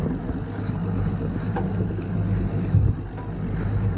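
Evinrude outboard motor running with a steady low hum, over a hiss of wind and water; a single thump about three seconds in.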